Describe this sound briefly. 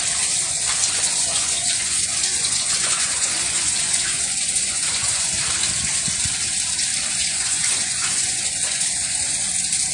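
Steady rushing of flowing water, an even hiss with no pauses.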